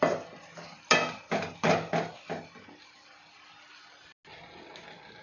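Metal kitchenware clattering, with about six sharp clanks and clinks in the first two and a half seconds as an aluminium pot lid is handled to cover the pan. After that only a faint steady hum remains.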